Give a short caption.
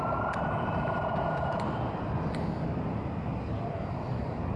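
City road traffic.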